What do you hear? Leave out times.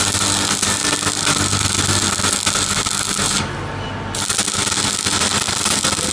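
Stick (manual metal arc) welding on a steel gear.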